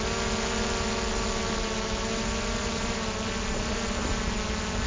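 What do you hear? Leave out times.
DJI Mavic quadcopter's electric motors and propellers whining steadily in flight, the pitch wavering slightly as the motor speeds change, with a low wind rumble underneath.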